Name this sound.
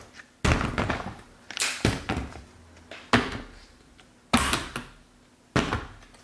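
toy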